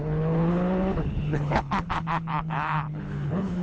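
Yamaha MT motorcycle engine revving hard under acceleration, its pitch climbing, dropping at a gear change about a second in, then pulling again. The exhaust crackles and pops in quick sharp bangs, which the rider calls 'pipocão'.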